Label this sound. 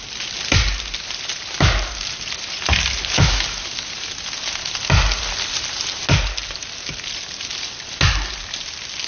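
axe chopping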